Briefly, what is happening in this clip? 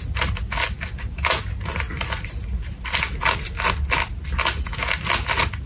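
Rubik's cube being turned by hand: fast runs of dry plastic clicks as the layers snap round, in bursts broken by short pauses.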